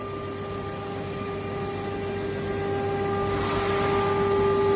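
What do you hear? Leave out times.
Woodworking CNC router spindle carving an MDF sheet on a vacuum table: a steady whine over the noise of the bit cutting, growing steadily louder.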